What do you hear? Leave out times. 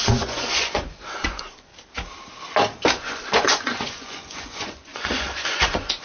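A new lumber joist knocking and bumping against the old wooden floor framing as it is carried in and set alongside an old joist: a scattering of short, sharp wooden knocks.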